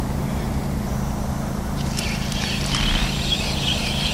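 A steady low motor hum, even and unchanging, with a few faint ticks and taps in the second half.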